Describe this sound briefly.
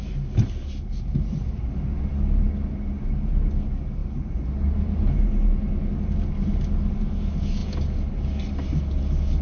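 A 2021 GMC Sierra X31 pickup driving on a sandy dirt road: a steady low rumble of engine and tyres.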